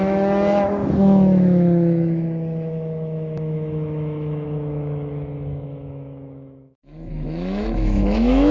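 A car engine note lifts briefly, then falls slowly in pitch and fades out. After a short break, a Nissan 240SX is revved loudly, its engine climbing in pitch for about two seconds and then dropping back.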